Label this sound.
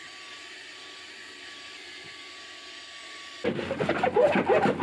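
dishwashing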